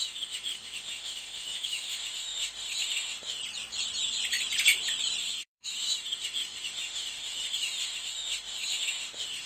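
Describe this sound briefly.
Many baby chicks peeping together, a dense chorus of overlapping high-pitched cheeps.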